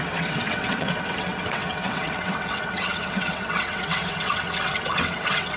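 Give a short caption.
Steady rushing noise, like running water, with a low steady hum and a few faint clicks.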